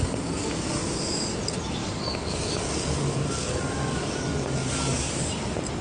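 A high insect drone from the surrounding trees, cutting out for a couple of seconds midway and again briefly near the end. Under it, sugar poured from a steel tumbler runs in a soft hiss onto wet almond paste in a brass pan.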